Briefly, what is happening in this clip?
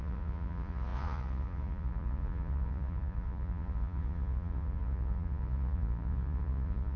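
Steady low road and tyre rumble heard inside a Citroën's cabin as it drives along a worn, patched forest road.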